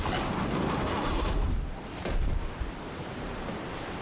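Strong wind buffeting the microphone: a heavy rumble for about two seconds that then eases, with a few sharp knocks along the way.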